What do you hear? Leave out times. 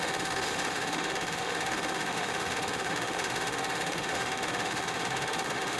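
A small machine running steadily: an even mechanical whirr with a constant hum tone that never changes.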